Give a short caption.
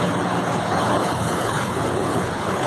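Air-resistance rowing machine's fan flywheel whooshing steadily under continuous rowing strokes.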